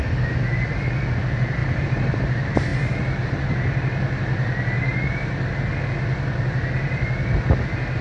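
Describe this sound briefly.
Steady low drone of a fire engine's motor running at the kerb.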